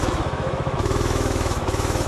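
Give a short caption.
Coleman RT200 minibike's small single-cylinder four-stroke engine running steadily while the bike is ridden, at a fairly even pitch with small rises and falls.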